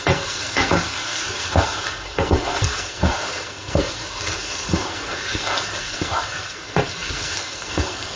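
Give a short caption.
Ground meat and diced potatoes sizzling in a frying pan.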